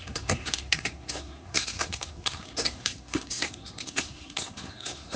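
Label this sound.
rooster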